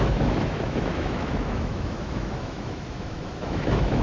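Steady rain on a car, an even hiss with a low rumble underneath.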